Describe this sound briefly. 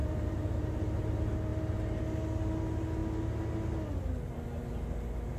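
Volvo B7TL bus's D7C six-cylinder diesel and transmission heard from inside the saloon under way.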